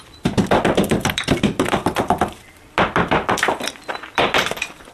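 Hammer and crowbar knocking on wood, quick runs of thunks in several bursts, as wooden wedges are knocked out of the frame of an old brick doorway.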